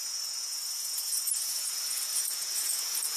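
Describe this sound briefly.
Steady high-pitched insect chorus.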